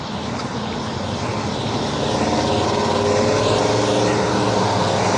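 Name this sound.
engine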